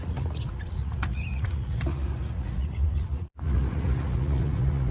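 Garden ambience with a steady high-pitched insect trill from crickets, over a low rumble of wind and handling on the microphone and a few faint clicks. The sound drops out briefly about three and a half seconds in.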